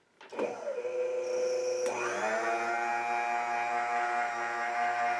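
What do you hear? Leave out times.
Bridgeport mill's electric table power feed driving the table across.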